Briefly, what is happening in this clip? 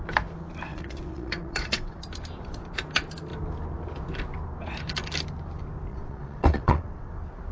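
Scattered metallic clicks and clinks of a spark plug tool against an outboard motor's engine as a spark plug is worked loose.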